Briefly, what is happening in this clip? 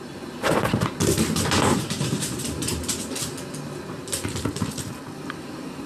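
A Chihuahua's paws and claws scrabbling and knocking on a leather sofa as it dashes about.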